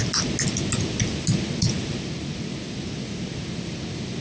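Keystrokes on a computer keyboard, about eight separate key clicks in the first two seconds as a command is typed. The typing stops about two seconds in.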